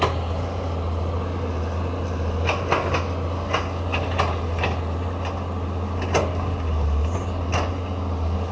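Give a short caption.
Caterpillar 320C excavator's diesel engine running steadily as the bucket digs soil and pulls out brush. Sharp knocks and clanks are scattered through it.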